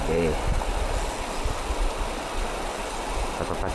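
Fast river current rushing steadily, with an uneven low rumble.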